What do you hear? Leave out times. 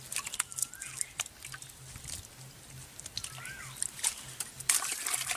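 Irregular splashing and sloshing of water as live fish, just picked from a cast net, are handled and dropped into a bucket of water.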